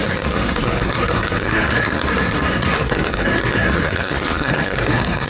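Airbus A319 cabin noise while the aircraft rolls on the ground: a steady jet-engine whine over a low rumble, with frequent light crackles and rattles on top.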